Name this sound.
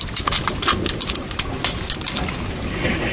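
rifle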